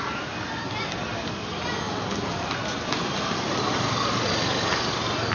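Street ambience: a steady hum of traffic with indistinct voices of passers-by.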